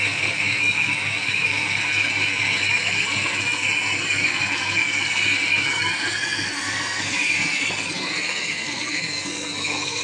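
Sonalika tractor's diesel engine running with a steady low pulsing beat as its hydraulics tip a loaded trolley, with a high whine over it that rises in pitch about seven seconds in.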